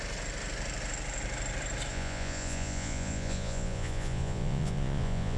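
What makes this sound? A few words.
truck engine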